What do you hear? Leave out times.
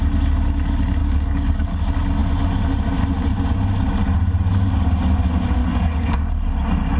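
Motorcycle engine running with a steady deep drone while the bike rides along a street, mixed with wind and road noise, as it slows and turns in to stop.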